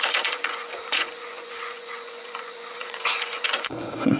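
Several small clicks and scrapes, mostly in the first second, of a metal forceps tip probing the pin holes of a plastic furnace wiring connector to press down the locking barbs on a wire terminal, over a faint steady hum.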